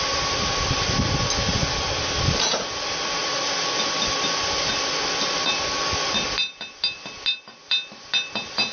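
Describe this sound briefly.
Forge air blower running steadily as the rebar heats.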